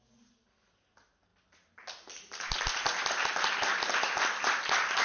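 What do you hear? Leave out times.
A group of people applauding.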